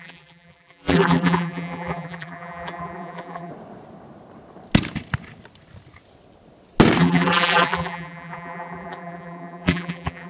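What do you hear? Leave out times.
A 500-gram, 12-shot firework cake firing its brocade crown shells.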